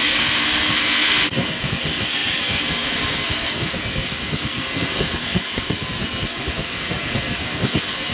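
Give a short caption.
Refrigeration condensing unit running, its compressor and condenser fan giving a steady hum and fan hiss.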